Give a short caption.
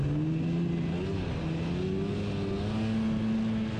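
Snowmobile running along a trail, its engine mostly buried under a loud, steady rush of wind on the microphone.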